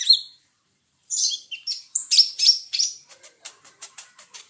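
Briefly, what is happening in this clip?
Kolibri ninja sunbird singing: fast, high-pitched chirping and twittering phrases, broken by short pauses.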